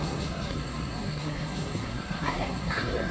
台東森林公園, Taitung City - Children
In the park, Children's play area
Zoom H2n MS+ XY